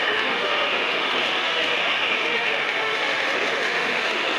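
Lionel Vision Line Niagara O-gauge model steam locomotive running past on its track: a steady rolling rumble of wheels and motor with faint light clicks.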